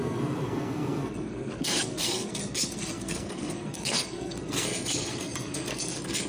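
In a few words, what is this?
footsteps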